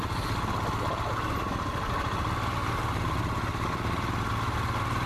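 Royal Enfield Himalayan's 411 cc single-cylinder engine running loud and steady at low revs, its firing pulses even throughout.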